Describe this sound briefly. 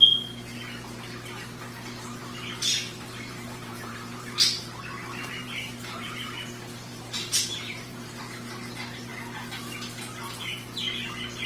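Scarlet macaw preening.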